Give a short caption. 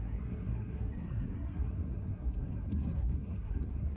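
Steady low road and engine rumble inside a moving car's cabin.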